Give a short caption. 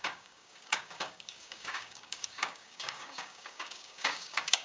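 Irregular clicks, taps and rattles of plastic fluorescent-lamp holders and their metal mounting strip being handled and taken apart.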